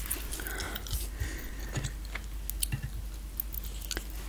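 Gum being chewed close to the microphone: irregular wet mouth clicks and smacks.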